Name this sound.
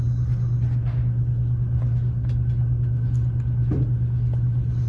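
hum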